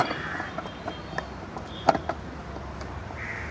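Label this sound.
mixer grinder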